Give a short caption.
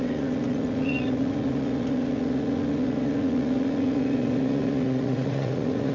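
Cirrus SR22's six-cylinder piston engine and propeller at full takeoff power during the takeoff roll, heard from inside the cockpit.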